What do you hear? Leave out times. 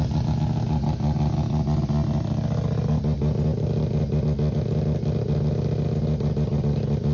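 Turbocharged Mazda 13B two-rotor rotary engine idling, a loud, steady, choppy exhaust note.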